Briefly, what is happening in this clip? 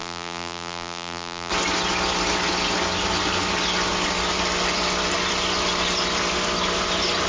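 Water pump running with a steady hum over a constant rush of gushing, splashing water.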